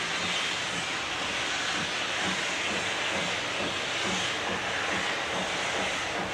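Fowler 4F 0-6-0 steam locomotive No. 43924 working under way, its open cylinder drain cocks giving a loud steady hiss over soft chuffing exhaust beats, about two or three a second.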